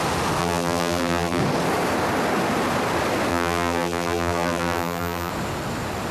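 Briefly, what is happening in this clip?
Loud, steady rush of freefall wind blasting over a skydiving camera's microphone, dipping slightly a couple of times as the camera flyer shifts position.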